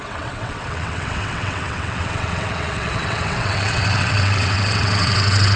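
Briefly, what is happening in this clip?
Ford F-250 pickup truck driving over beach sand and passing by. Its engine hum grows steadily louder, peaks.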